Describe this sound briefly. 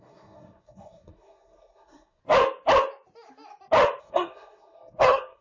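A dog barking.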